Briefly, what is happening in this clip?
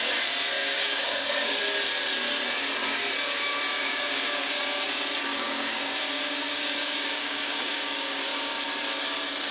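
Water-cooled diamond-blade stone saws cutting marble slabs: a steady, loud, high-pitched grinding noise.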